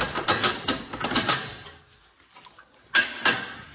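Sharp metal clicks and knocks from hands and tools working the strut-to-knuckle joint of a car's front suspension: a quick irregular run over the first second and a half, then another short burst a little after three seconds.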